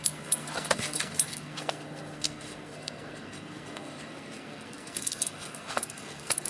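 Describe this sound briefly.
Metal clips on a kelpie puppy's lead and harness jingling and clinking as the dog moves along a track, with the soft sound of footsteps in snow.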